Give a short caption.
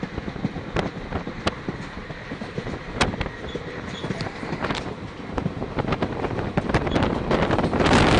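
Passenger train running at speed, heard from an open carriage door: steady rumble with sharp, irregular clacks of the wheels over the rails and wind rushing over the microphone.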